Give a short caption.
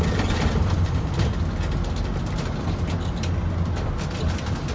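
2021 MCI D4500CT commuter coach's diesel engine and road noise, heard from the front seat inside the cabin.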